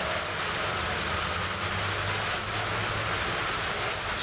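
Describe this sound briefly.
Steady hiss of falling rain over a low rumble.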